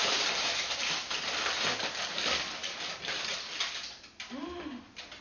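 Aluminium foil being crinkled and pulled off a metal pot by gloved hands: a dense crackling rustle that fades after about four seconds.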